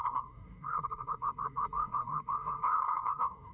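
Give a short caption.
Zebra doves cooing.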